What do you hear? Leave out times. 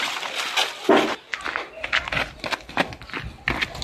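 Scuffing footsteps and scrapes on a gravel path.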